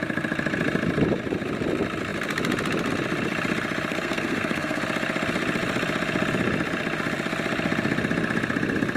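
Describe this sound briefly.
Two-wheel walking tractor's single-cylinder diesel engine running continuously under load as it tries to drive its mud-caked wheels and a loaded rice-sack trailer out of deep mud.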